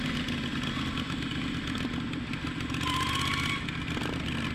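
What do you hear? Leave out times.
Racing lawn mower engines running hard during a dirt-track race, heard up close from the driver's seat.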